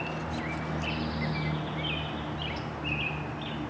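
Birds chirping over and over, short high notes every half second or so, over a steady low background hum, with a few faint clicks.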